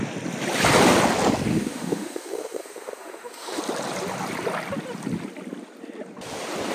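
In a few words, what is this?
water splash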